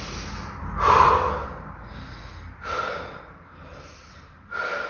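A man breathing audibly, catching his breath after a plank hold: about four separate breaths, the loudest about a second in.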